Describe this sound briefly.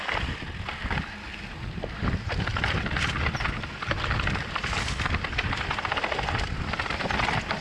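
E-mountain bike rolling downhill over a rough cobbled stone trail: constant wind rumble on the microphone with a dense clatter of tyres and bike knocking over the stones.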